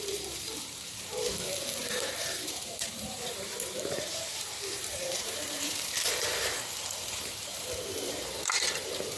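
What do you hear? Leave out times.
Chicken skewers sizzling over a charcoal grill, with a faint steady crackle and a few sharp knocks.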